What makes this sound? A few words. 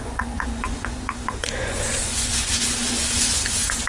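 tongue clicks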